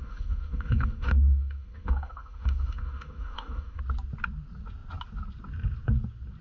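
Underwater sound of divers' gear, recorded inside a camera housing: a steady low rumble with a faint steady hum, many scattered sharp clicks and knocks, and a louder low thump about a second in.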